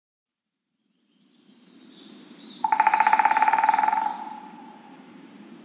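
A woodpecker drumming in a forest: one fast roll of strokes lasting about a second and a half, fading out at the end. It sits over a low forest hiss, with a few short, high bird chirps before and after it.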